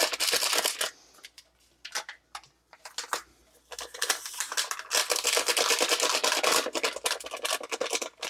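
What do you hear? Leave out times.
Paper pouches of instant vanilla pudding mix crinkling as they are torn open and shaken empty into a stainless steel mixing bowl, in two spells of rapid rustling.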